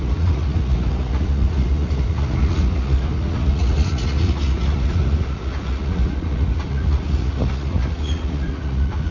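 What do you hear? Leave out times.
Slow-moving freight train of empty-looking DB Cargo open box wagons rolling past: a steady low rumble of wheels with irregular clicks and clunks over the rail joints.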